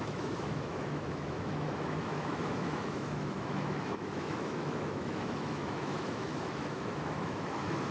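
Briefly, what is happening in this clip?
Steady rush of wind and churning water alongside a passing lake freighter, with a faint low hum.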